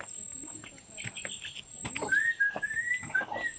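A clear, high whistle of a few connected notes, lasting over a second, beginning a little past halfway, over the light slapping clicks of flip-flop footsteps on a dirt yard.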